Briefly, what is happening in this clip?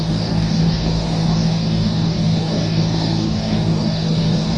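Cessna 172's piston engine and propeller droning steadily on final approach, the pitch and level holding even with no change of power.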